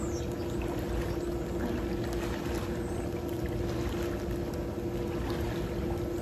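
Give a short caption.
Water sloshing and light splashing from a swimmer's strokes through a pool, over a steady machine hum.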